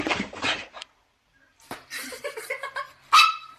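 A small dog giving short calls, then one loud, sharp, high yip near the end.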